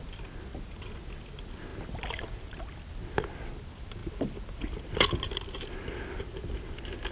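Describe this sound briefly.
Scattered, irregular sharp clicks and taps over a low rumble, from handling gear and a fish at the side of a kayak while a deeply set hook is worked out of a roosterfish's mouth.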